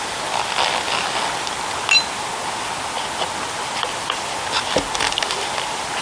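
Bow drill being worked: faint rubbing of the wooden spindle turning in the notch of a basswood hearth board, with a few sharp clicks along the way.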